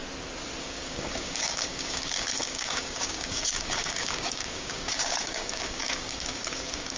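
Foil wrapper of a baseball card pack being torn open and crinkled by hand: a run of quiet, sharp crackles starting about one and a half seconds in, the loudest a little before the middle.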